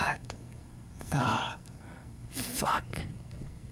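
A person's soft, breathy whispered sounds: three short ones about a second and a half apart, with no clear words.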